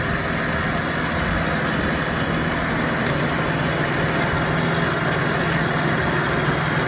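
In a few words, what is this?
tractor engine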